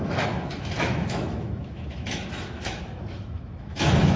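Sliding bolt latch on a corrugated sheet-metal shed door worked by hand: a series of metal clicks and knocks, then a louder metal rattle lasting under a second about three and a half seconds in.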